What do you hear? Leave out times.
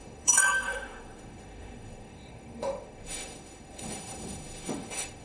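Two bright chime-like dings.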